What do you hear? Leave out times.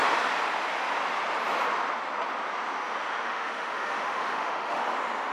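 Road traffic passing on a city street.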